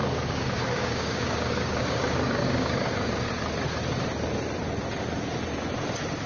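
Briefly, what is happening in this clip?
Tractor-powered thresher running at working speed with crop going into its drum.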